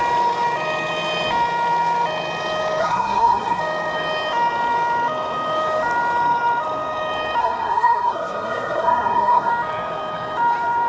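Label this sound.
siren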